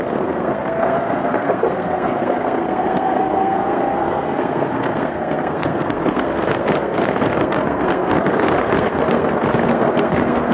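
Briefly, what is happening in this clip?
Go-kart engine running under load, heard from onboard the kart, its pitch rising and falling as it speeds up and slows for the corners, with wind on the microphone and frequent sharp clicks.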